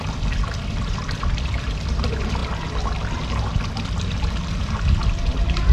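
Water trickling and splashing steadily into a koi pond.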